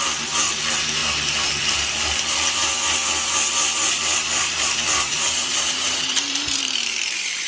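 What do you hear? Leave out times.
Angle grinder with a sanding disc, its speed set by an inline 240-volt dimmer switch.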